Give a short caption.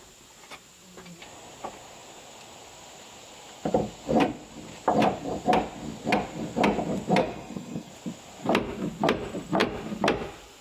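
Hammer driving nails into a wooden board on board siding.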